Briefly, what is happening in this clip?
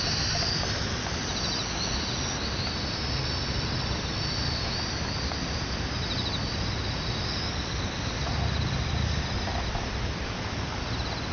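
Small electric radio-controlled model airplane's motor and propeller whining high as it flies.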